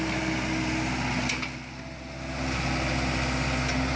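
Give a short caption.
Daewoo SL55 mini excavator's diesel engine running steadily as the boom and bucket are worked.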